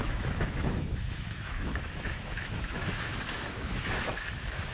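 Rushing wind buffeting the microphone of a camera carried by a moving skier, with the steady hiss and scrape of skis sliding on hard-packed snow.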